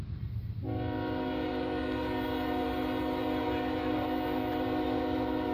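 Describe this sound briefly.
CSX freight locomotive's air horn sounding as the train approaches.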